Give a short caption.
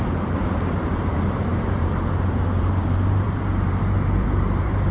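Steady outdoor noise of wind buffeting the microphone over the flow of river water.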